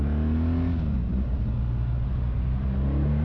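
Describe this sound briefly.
BMW R 1300 GS boxer-twin engine under way, its pitch rising and falling again and again as the rider accelerates, shifts and slows. A steady rush of wind and road noise runs beneath it.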